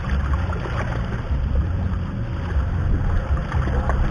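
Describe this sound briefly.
Wind buffeting the microphone in a low, uneven rumble, over a steady wash of open-air noise by the water.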